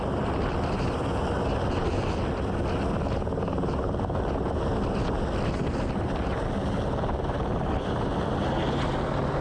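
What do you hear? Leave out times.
Airbus H125 helicopter working close overhead on a sling lift: loud, steady rotor and turbine noise.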